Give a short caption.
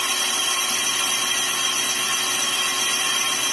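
Metal lathe running and boring out the inside of a motorcycle brake hub: a steady machine noise with a constant high tone.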